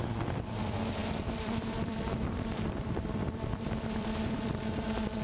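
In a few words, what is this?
drone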